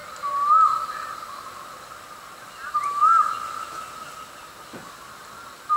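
A whistle-like call repeated three times, about two and a half seconds apart: each is a short upward lilt followed by a held note that trails off.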